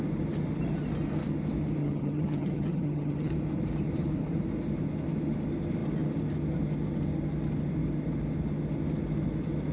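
Cabin noise of a Boeing 737-800 taxiing: a steady low hum from its CFM56-7B engines at idle, with the rush of cabin air, holding even without any spool-up.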